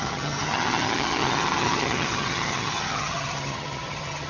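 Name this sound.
tractor engine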